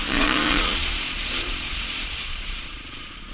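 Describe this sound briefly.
A motocross bike's engine under hard riding, its revs climbing and dropping again and again as the throttle is worked.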